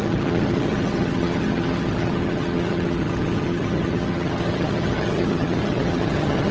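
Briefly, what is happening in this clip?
Rotax 582 two-stroke twin engine and propeller of an X'Air Standard microlight running steadily at cruise power, a constant low drone.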